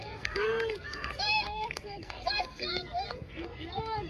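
Children shouting and calling out over one another, many high-pitched voices overlapping without a break.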